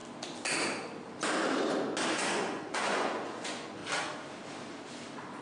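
Costotome (rib shears) cracking through a chicken's ribs to open the chest: a series of sharp snaps about every half second, six or seven in all, stopping about four seconds in.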